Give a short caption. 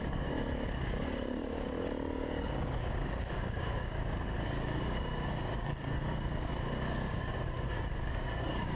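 KTM 350 EXC-F enduro motorcycle's single-cylinder four-stroke engine being ridden hard, its revs rising and falling continuously with the throttle.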